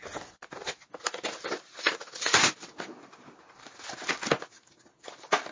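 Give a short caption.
Paper and card packaging rustling and crinkling as it is handled and pulled open by hand, in irregular bursts.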